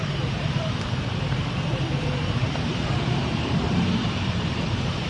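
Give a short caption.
Two rear-mounted turbofan engines of a Bombardier Global business jet running at taxi power: a steady low drone with a jet hiss.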